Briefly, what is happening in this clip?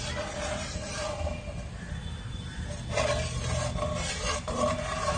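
Perforated metal spatula stirring and scraping raw eggs around a metal pan to scramble them.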